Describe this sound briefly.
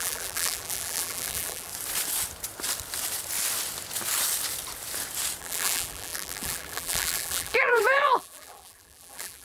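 Footsteps running through dry fallen leaves: a dense, continuous crunching and rustling.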